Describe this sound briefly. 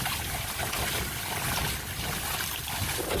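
Wind rumbling on the microphone, with a few sharp clicks scattered through it.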